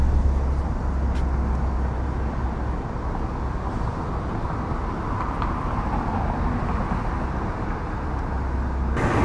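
Steady road traffic noise from cars passing on a city overpass, with a low rumble. It swells as vehicles go by, and about nine seconds in it suddenly becomes brighter and fuller.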